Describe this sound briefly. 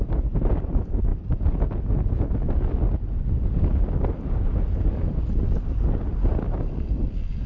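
Loud, constant wind rush on a helmet-mounted GoPro's microphone while mountain biking at speed down a dirt trail. It is mixed with tyre noise and frequent brief knocks and rattles from bumps in the trail.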